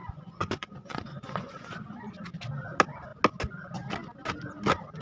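Old upholstery fabric being stripped off a wooden sofa frame, with about a dozen sharp, irregular clicks and snaps as it is pulled loose.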